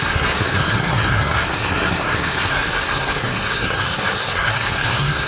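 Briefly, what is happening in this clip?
Model train running on three-rail tubular track, heard up close from the camera car being pushed along it.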